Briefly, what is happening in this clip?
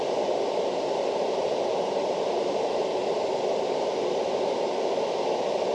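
Waterfall and river water rushing: a steady, even hiss with one brief louder swish late on.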